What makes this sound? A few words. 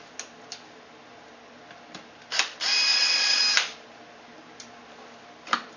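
cordless drill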